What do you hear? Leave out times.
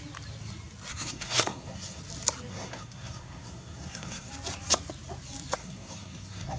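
Kitchen knife slicing through watermelon on a round wooden cutting board.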